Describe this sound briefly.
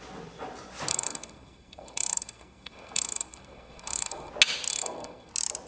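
Socket ratchet clicking in short bursts, stroke after stroke, as it backs off the water-pump impeller nut on a Honda GL500 engine.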